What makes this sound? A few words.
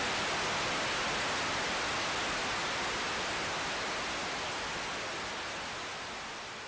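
static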